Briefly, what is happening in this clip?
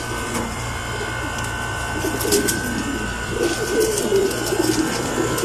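Racing pigeons cooing in their wire loft cages.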